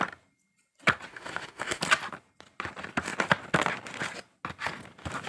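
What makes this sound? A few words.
plastic packaging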